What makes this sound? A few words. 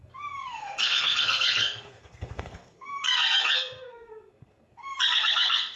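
parrot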